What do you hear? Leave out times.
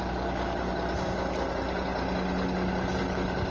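Scania R124 tractor unit's diesel engine pulling away and driving across a gravel yard, the engine note rising and falling with the throttle.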